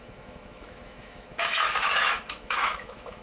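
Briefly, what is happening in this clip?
Metal utensils scraping and clinking against a metal steamer pan and china plates while boiled potatoes and carrots are served out, in three short clatters.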